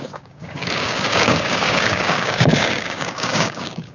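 Clear plastic wrapping crinkling and rustling as it is pulled back from a device packed in a cardboard box, with one sharp click a little past halfway.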